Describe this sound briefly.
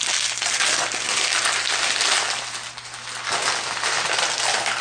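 Heap of crumpled phone book pages being crushed and rustled: dense, continuous crinkling and crackling of thin paper that swells and eases.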